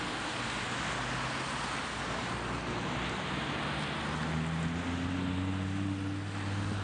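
Batmobile replica car driving past on a wet road: a steady engine hum that rises gently in pitch about halfway through, under a loud hiss of tyres on wet tarmac.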